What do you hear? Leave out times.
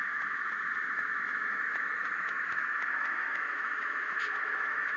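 A steady hiss like radio static.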